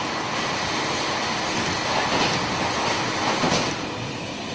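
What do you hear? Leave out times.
Passenger train running, heard from inside the carriage.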